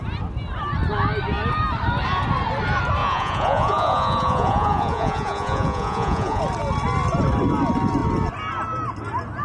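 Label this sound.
crowd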